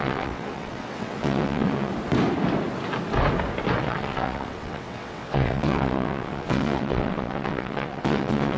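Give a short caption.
Aerial fireworks display.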